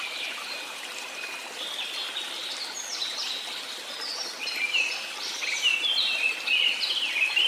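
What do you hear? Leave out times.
Small birds chirping and singing in quick, overlapping phrases over the steady rush of a stream: a nature-ambience background track.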